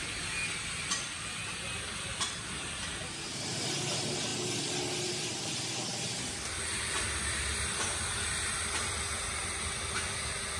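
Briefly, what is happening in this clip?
Electric angle grinder running with an abrasive disc pressed against a steel tractor wheel rim, grinding off old paint and rust as a steady hissing grind.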